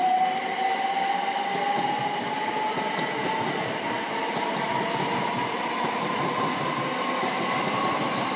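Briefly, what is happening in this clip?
A c2c Class 357 Electrostar electric multiple unit, two units coupled, passing close by: wheels running on the rails, with its traction motors whining in a tone that rises steadily in pitch as the train picks up speed.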